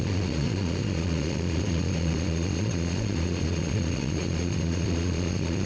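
Steady drone of jet airliner engines: an even low rumble with a few faint steady high whining tones above it.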